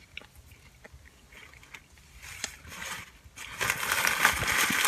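Close-up chewing of a mouthful of bacon, egg and cheese croissant. It starts with faint mouth clicks, then grows into a louder stretch of noisy crunching over the last second and a half.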